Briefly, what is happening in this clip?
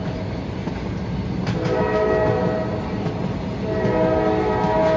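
Fan-made monster-train sound: a train horn with several tones sounding in long blasts.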